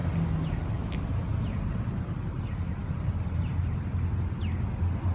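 Steady low vehicle rumble in an outdoor parking lot, with short high falling bird chirps about once a second.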